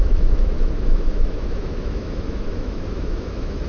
wind above the quarry - through tree crowns, spoken words - ”pokopališče zapuščenih kamnov”